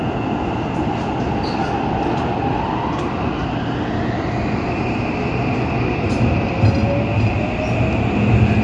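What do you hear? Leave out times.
Toei 5500-series subway train pulling away from a station and accelerating into the tunnel, heard from behind the cab.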